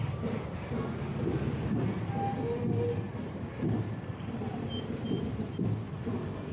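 Rumbling road noise from idling and slow-running motorcycle engines, with a large coach close by. Wind gusts buffet the microphone unevenly throughout.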